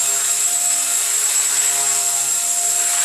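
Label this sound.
RC helicopter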